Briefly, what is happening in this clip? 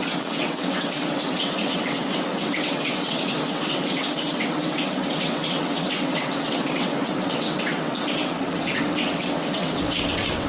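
Food frying in an open pan: a steady crackling sizzle, with a low hum underneath.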